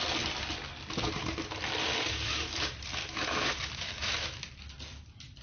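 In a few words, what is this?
plastic wrapping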